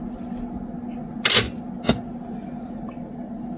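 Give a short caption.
Two sharp taps of a paintbrush against a ceramic palette during paint mixing.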